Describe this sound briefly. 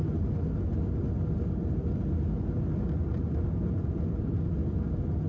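Airbus A320 jet engines at takeoff thrust, with the rumble of the takeoff roll along the runway, heard from inside the cabin.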